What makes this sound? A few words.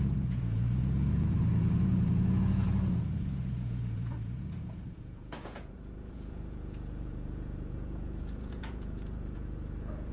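engine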